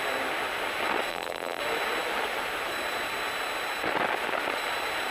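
Steady cockpit drone of a Cessna 172 in flight, engine and propeller noise, with a brief louder burst about a second in and a cluster of short bursts about four seconds in.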